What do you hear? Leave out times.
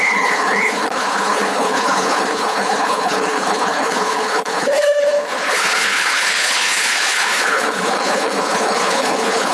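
Bulleid Light Pacific steam locomotive 34046 Braunton standing at a platform, giving off a steady hum of several tones over a steam hiss.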